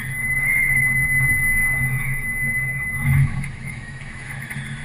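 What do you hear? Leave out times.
Boat motor running steadily: a low hum with a high whine that swells and fades.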